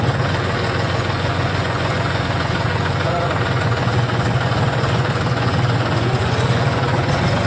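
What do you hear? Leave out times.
John Deere tractor's diesel engine running steadily with a continuous low drone, heard from on board the tractor.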